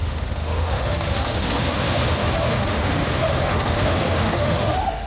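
Demolition derby car engines at full throttle: a loud, rough roar that builds about a second in, holds for about four seconds and cuts off abruptly, over a steady low engine rumble.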